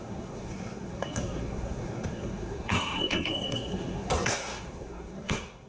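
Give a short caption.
Meat cleaver chopping through trotters on a thick wooden butcher's block.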